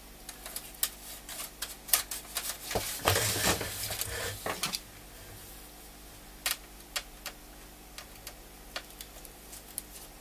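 Plastic clicking and rattling from an HP g7 laptop's cracked top case and a small screwdriver being handled, with a denser stretch of clatter and scraping from about one and a half to four and a half seconds in. The case is coming apart as it is lifted.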